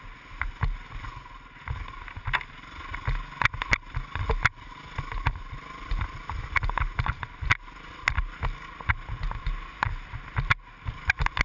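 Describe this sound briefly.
Dirt bike engine running under way on a rough trail, muffled as heard by an on-board action camera, with frequent irregular knocks and rattles from the bumps.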